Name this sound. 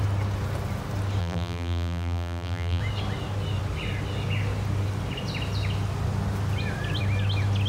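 birds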